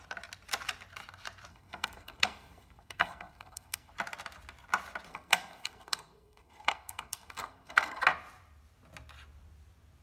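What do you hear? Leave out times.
Irregular clicking and crinkling of a thin clear plastic packaging tray being handled as earbuds and their cable are pulled out of it.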